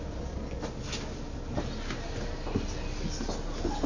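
Inside a double-decker bus: the diesel engine's steady low rumble, with scattered clicks and knocks from rattling fittings and handling.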